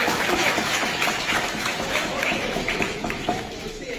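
A group clapping: a dense patter of applause that starts at once and dies down near the end.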